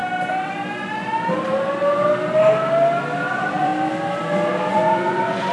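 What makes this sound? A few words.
electric train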